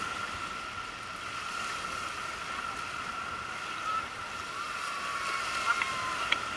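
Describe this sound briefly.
Pebble-beach ambience: small waves washing on the stones under a steady hiss, with a constant high-pitched tone running through it and distant voices of bathers.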